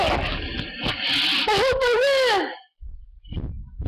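A high voice making loud, long wavering cries that slide up and down in pitch, twice, with rough noise between them; after a brief drop-out near the three-second mark, low bumps and rumble as the webcam is handled.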